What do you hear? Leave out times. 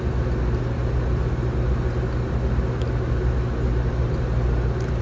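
Steady low hum with a faint even hiss, broken by a few faint clicks.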